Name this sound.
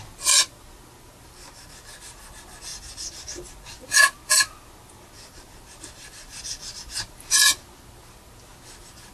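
kitchen utensils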